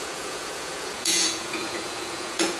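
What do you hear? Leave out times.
Hammer blows on a metal rod set against the hub nut of a small engine's flywheel: about seven sharp, irregularly spaced metallic strikes, some with a brief ring.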